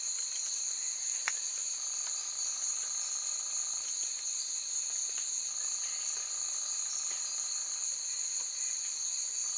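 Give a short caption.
Night insect chorus of the tropical forest: a steady, high, shrill insect trill holds throughout.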